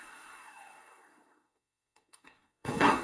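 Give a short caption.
Food processor: hard plastic clunks as the lid and pusher are fitted.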